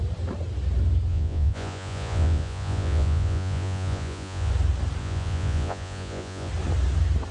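Strong wind buffeting the microphone aboard a ferry at sea, surging and easing in gusts over the rush of water and the boat's running noise.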